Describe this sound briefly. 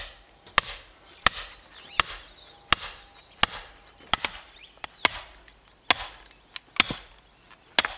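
Hand saw rasping through a log in quick back-and-forth strokes, with one short pause.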